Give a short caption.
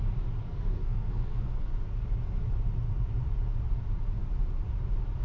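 Steady low road rumble and tyre noise from a Tesla electric car cruising on wet pavement, heard inside the cabin.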